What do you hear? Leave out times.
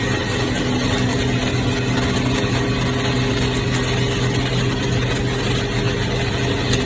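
Machinery running steadily: a constant low hum with a faint high whine over a broad rushing noise.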